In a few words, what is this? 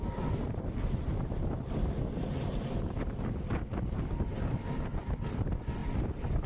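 train wind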